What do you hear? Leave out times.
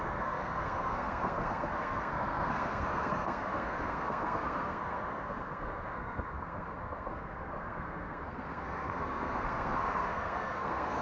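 Road traffic passing close by on a multi-lane boulevard: a steady rush of car tyres and engines.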